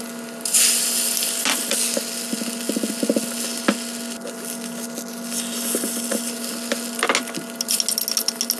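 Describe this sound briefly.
A rolled omelette being cooked in a rectangular egg pan: a spatula knocks and scrapes against the pan with a few sharp clicks, and the egg sizzles softly over a steady hum.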